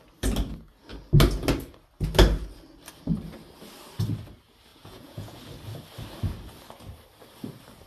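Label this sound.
footsteps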